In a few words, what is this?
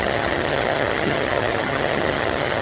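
ambient noise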